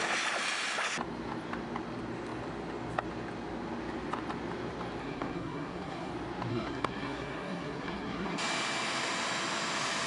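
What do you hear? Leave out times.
Shop vacuum running, its motor having just spun up, sucking metal drill shavings out of freshly drilled roof holes.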